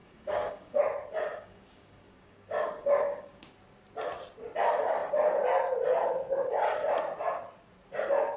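Dogs barking: a few short barks in the first three seconds, then a longer unbroken stretch of barking from about the middle, and one more bark near the end.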